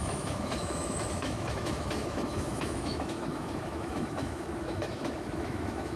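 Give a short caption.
Passenger train running at a slow, steady speed, heard from an open carriage side: a continuous rumble with the wheels clicking irregularly over the rail joints.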